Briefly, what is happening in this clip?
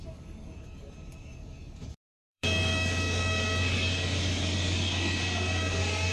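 Inside a crowded airport apron bus: a low vehicle rumble with a murmur of voices.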